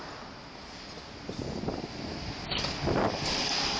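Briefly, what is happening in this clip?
Road traffic passing close by on a city street, cars going by in swells.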